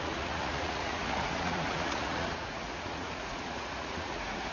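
Steady rushing of a swollen river in high flood, fast water streaming past the bank; it eases slightly about halfway through.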